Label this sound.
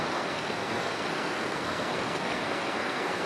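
background noise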